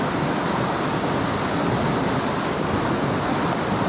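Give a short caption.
Fast creek water rushing and churning over rocks in whitewater rapids, a steady, unbroken rush.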